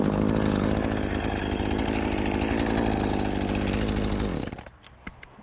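ECHO CS-450P two-stroke chainsaw running at a steady speed, then shut off about four seconds in, its pitch falling as it winds down. A few light clicks follow.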